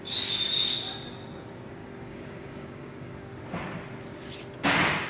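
A steady low hum with short bursts of hiss. The first comes about half a second in, carrying a high steady tone for about a second. A fainter one follows, then a louder one near the end.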